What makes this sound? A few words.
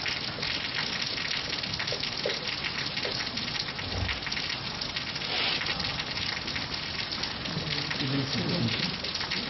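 marker pen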